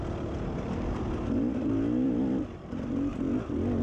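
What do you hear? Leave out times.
Dirt bike engine being ridden hard, revving up and falling back over and over as the rider works the throttle and gears, with brief drops where the throttle is shut.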